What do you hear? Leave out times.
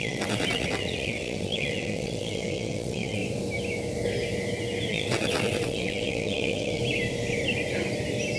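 A steady buzzing hum from the Casting Solutions foundry, with a steady higher harmonic above it, carrying from a distance.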